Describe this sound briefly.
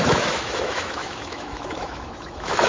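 Crocodile thrashing in shallow stream water while hauled on a rope.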